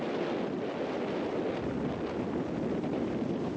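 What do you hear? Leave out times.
Wind buffeting the microphone over a steady wash of surf on a shallow coral reef flat.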